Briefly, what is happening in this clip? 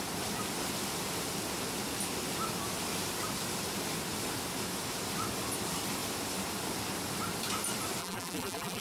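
Water gushing from a sheared fire hydrant, a loud, even rush.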